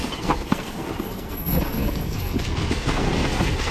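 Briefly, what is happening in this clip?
Wind buffeting the microphone of a camera on an electric mountain bike riding a trail, with scattered knocks and rattles from the bike going over rough ground.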